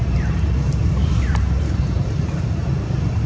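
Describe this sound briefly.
Outdoor background noise: a steady low rumble.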